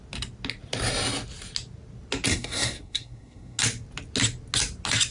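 Craft knife blade drawn along a steel ruler, slicing paper on a cutting mat: a few short scraping strokes, then a quick run of sharp clicks and taps in the second half.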